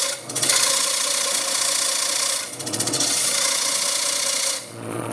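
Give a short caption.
Wood lathe spinning a maple blank while a turning tool cuts it, a steady loud hiss of cutting over the motor.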